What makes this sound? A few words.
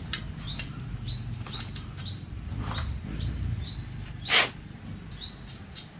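bird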